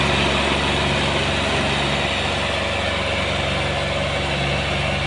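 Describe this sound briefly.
Sonalika tractor's diesel engine running steadily at low revs while hitched to a heavily loaded sugarcane trolley.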